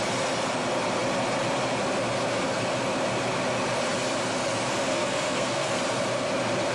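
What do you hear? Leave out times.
Steady rush of airflow and jet engine noise inside an IAI Kfir fighter's cockpit in flight, even and unbroken throughout.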